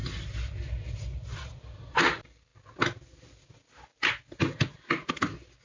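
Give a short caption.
Rolling pin rolling out stiff dough on a board.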